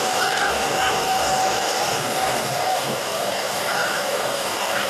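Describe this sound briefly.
Dyson ball upright vacuum cleaner running on carpet: a steady rush of air with a constant whine as it is pushed back and forth.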